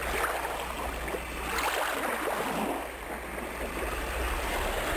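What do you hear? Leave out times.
Ocean surf.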